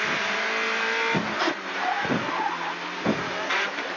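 BMW 318 iS rally car's four-cylinder engine heard from inside the cabin, driven hard through a tight right-left corner sequence. The note drops and picks up again several times as the car brakes, shifts and accelerates, with short sharp knocks between.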